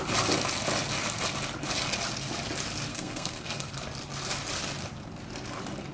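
Clear disposable plastic gloves crinkling faintly as rice mixed with pork cartilage is squeezed into a ball by hand, fading to faint chewing near the end.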